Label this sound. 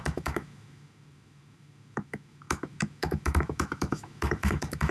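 keyboard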